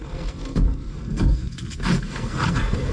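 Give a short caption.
Scattered knocks and clatter.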